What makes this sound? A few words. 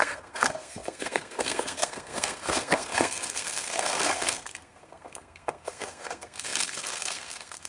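plastic packaging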